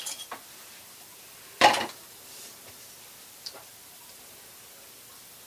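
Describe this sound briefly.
Scattered light knocks and clicks of craft tools handled on a table, a water brush set down and a paintbrush picked up.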